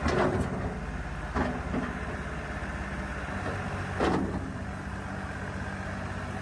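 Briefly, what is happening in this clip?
John Deere 250 skid steer's diesel engine running steadily as the loader is worked.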